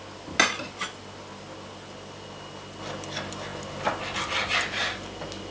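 Two sharp knocks about half a second in, then a kitchen knife sawing through a sandwich on a plastic chopping board in several quick strokes over about two and a half seconds.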